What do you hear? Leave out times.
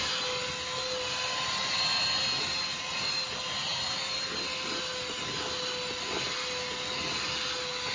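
Handheld vacuum cleaner running steadily while it vacuums carpet: a constant motor whine over rushing air.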